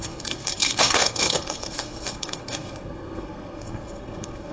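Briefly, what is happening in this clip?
Foil wrapper of a trading-card pack crinkling and tearing open.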